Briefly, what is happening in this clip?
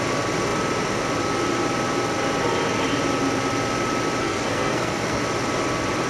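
Film projector running, a steady mechanical whirr with a faint, even whine.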